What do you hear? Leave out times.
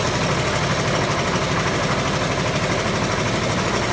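Concrete mixer with lift running, a steady mechanical drone from its engine.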